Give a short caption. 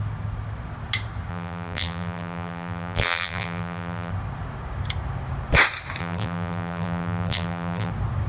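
Small red toy cap gun firing caps.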